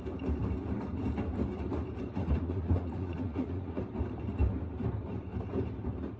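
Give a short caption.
Front-loading washing machine in its wash cycle, the drum turning a wet load of laundry in soapy water: a steady low hum with irregular knocks and sloshing, and a faint steady high whine.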